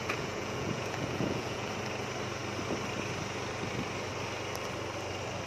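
A vehicle engine running steadily at cruising speed, with wind rushing over the microphone as the recording vehicle moves.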